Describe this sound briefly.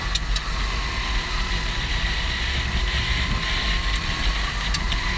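Go-kart engine running at high revs throughout, its pitch dropping and climbing again several times as the kart slows and accelerates, over a heavy low rumble.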